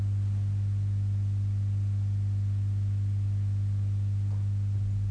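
A steady low hum with nothing else over it. Near the end, the first sharp claps of audience applause break in.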